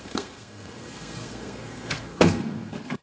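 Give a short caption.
Knocks and bumps of small objects being handled and set down.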